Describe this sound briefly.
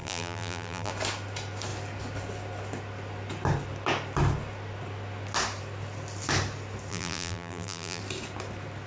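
Utility knife cutting and tearing packing tape on a large cardboard box.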